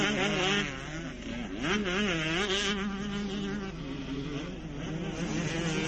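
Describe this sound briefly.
Several motocross bikes' engines revving up and down at once, a buzzing whine rising and falling as riders accelerate and back off through the corners.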